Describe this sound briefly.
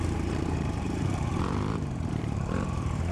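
Kawasaki KLX dirt bike's single-cylinder engine running.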